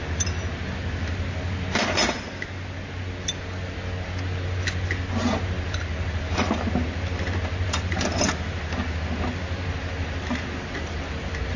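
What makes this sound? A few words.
metal tools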